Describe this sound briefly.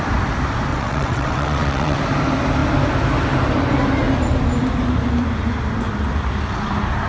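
Road traffic passing on the street alongside.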